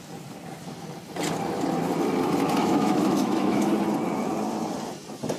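A street tram passing close by, its steel wheels rumbling and clacking on the rails. It swells suddenly about a second in and fades near the end, followed by a couple of sharp clicks.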